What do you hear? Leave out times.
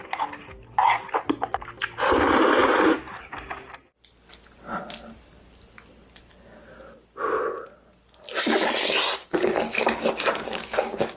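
Close-miked wet slurping of noodles with chopsticks, mukbang style: first a few loud pulls of instant ramen.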